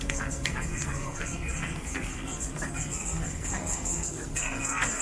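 Small clicks and rattles of hard plastic as an MJX Bugs 3 drone's arms and parts are handled during assembly, over a steady low hum and a high, fast, evenly repeating chirping.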